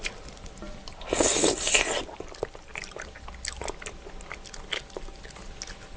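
Close-miked eating sounds of braised ox knee: wet chewing and biting, with many small mouth clicks and one louder, longer burst of mouth noise about a second in.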